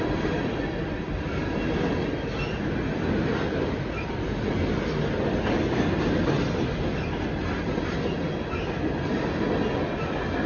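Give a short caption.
CSX freight train of coal hopper cars rolling past close by.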